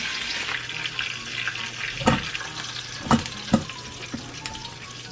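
Pork belly pieces sizzling in hot rendered fat in a pan as they are scooped out, with three sharp knocks of a utensil against the pan in the middle, the last two close together. The sizzle slowly dies down.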